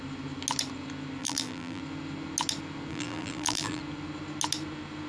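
Computer mouse button clicking six times, about once a second. Each is a quick double tick of press and release, over a faint steady hum.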